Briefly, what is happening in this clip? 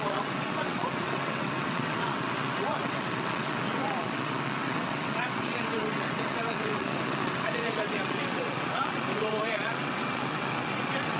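Busy street-food stall ambience: a loud, steady din with people's voices chattering in the background.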